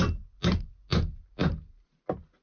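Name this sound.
wood strikes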